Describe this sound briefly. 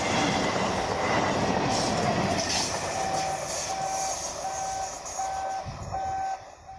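Electric multiple-unit local train passing close by at speed, a loud continuous rush and rumble of wheels on rails.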